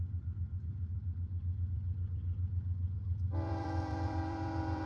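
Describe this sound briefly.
GE ES44AC diesel locomotive running with a steady low throb as the loaded freight train pulls away.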